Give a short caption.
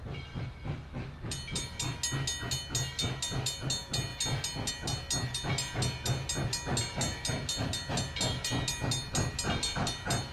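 Southern Railway 2-8-0 Consolidation steam locomotive No. 630 working a train, its exhaust chuffing in a steady beat that grows louder as it approaches.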